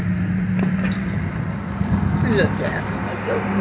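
A steady low engine hum that holds one pitch, with faint voices now and then.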